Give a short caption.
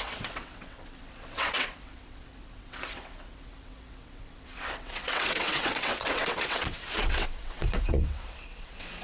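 Hands rummaging through a bag: plastic crinkling and rustling in three bursts, with a few knocks and clinks of objects being handled.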